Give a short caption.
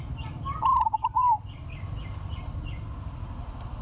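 Crossbred perkutut (zebra dove) cooing loudly close to the microphone.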